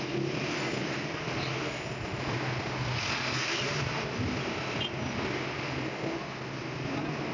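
Honda Click scooter's single-cylinder engine running steadily.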